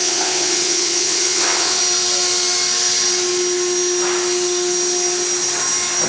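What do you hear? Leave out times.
A high-speed electric power-tool motor running with a steady whine.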